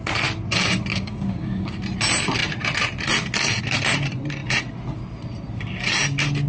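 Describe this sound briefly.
Small steel cockfighting gaffs (tari) clinking and clattering against each other and the tabletop as they are picked up and sorted by hand, in irregular light metallic clicks.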